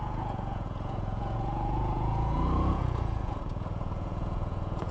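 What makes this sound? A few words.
motorcycle engine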